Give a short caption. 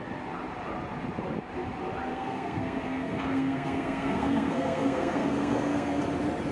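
DB Class 146.5 electric locomotive hauling Intercity 2 double-deck coaches, running into the platform.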